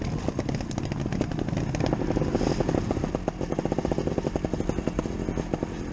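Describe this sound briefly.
Scorpa 250 two-stroke trial motorcycle engine running at low revs, its revs rising and falling as the bike is ridden slowly over rough forest ground, with rattling from the bike.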